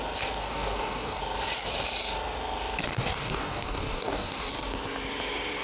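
Handling of a paper-and-tape model pistol and the phone filming it: a click, then a rustling paper scrape, then a loud cluster of clicks and knocks about three seconds in, followed by scattered small ticks. A steady faint hiss and hum sits underneath throughout.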